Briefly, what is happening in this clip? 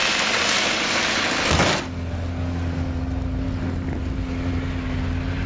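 BMW 328i's straight-six engine revving hard while the rear tyres spin on asphalt in a burnout, with the engine's pitch rising and falling over a loud hiss of spinning, smoking tyres.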